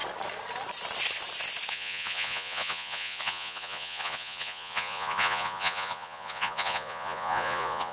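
Small angle grinder with a thin cutting disc cutting through the wall of a stainless steel pot, a steady hissing grind that weakens and wavers in the second half.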